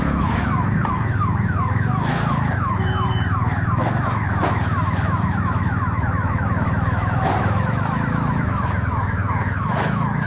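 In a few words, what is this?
ambulance siren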